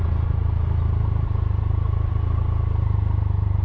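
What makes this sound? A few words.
motorcycle engine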